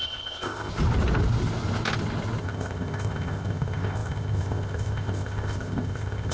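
A high steady beep for about a second, then the sailboat's inboard diesel engine cranks, catches and settles into a steady idle. This is a restart of an engine that had been giving white smoke after algae was sucked into its cooling-water system.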